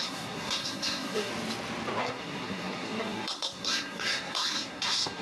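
Metal ladle clanking and scraping against a steel wok while stir-frying fried rice, with repeated sharp metallic strikes, some ringing briefly about three and a half seconds in. A steady low hum runs underneath.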